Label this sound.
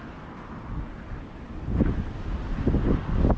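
wind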